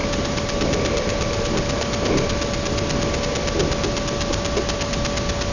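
Steady hiss with a thin constant whine and a fast, even ticking: the electrical self-noise of a cheap camera's built-in microphone, with only faint soft movement sounds under it.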